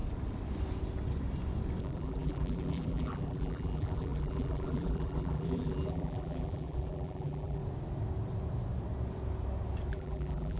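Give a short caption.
Steady low rumble of outdoor background noise under a faint even hum.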